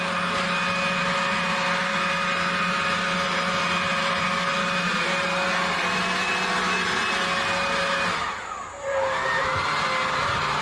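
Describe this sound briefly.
Ryobi handheld leaf blower running steadily, blowing dust off a mounted deer's hide.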